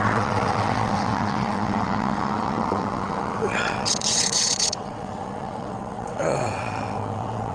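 Baitcasting reel's drag buzzing steadily as a hooked fish, probably a shark, pulls line off the spool, with a short higher-pitched burst about three and a half seconds in.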